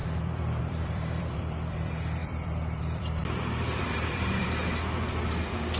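Heavy diesel engine of a wheel loader running steadily at a low, even pitch while it clears rubble. A little over three seconds in, the sound turns brighter and hissier.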